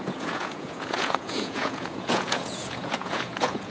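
Footsteps on loose gravel: a string of uneven crunching steps.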